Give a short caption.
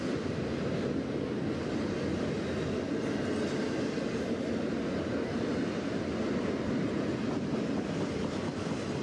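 Double-stack intermodal well cars rolling past close by: a steady, loud rumble of steel wheels on rail with scattered clicks from the wheels and joints.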